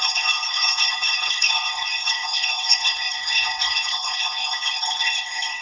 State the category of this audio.
Sound effects > Human sounds and actions